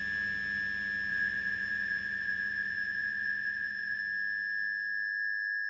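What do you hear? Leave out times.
A steady high-pitched ringing tone.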